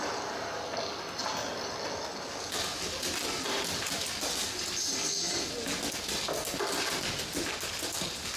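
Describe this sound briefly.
Experimental DJ sound collage played from vinyl on turntables.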